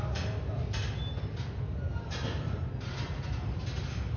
Walking around the still half finished new areas at the Palais de Tokyo during the 30 hr non-stop exhibition.